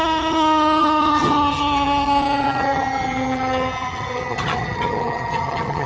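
Siren of a Spartan Metro Star fire engine sounding as it pulls out: a single pitched tone, stepped up just before, that slowly falls in pitch and fades over about five seconds. A short sharp knock comes about four and a half seconds in.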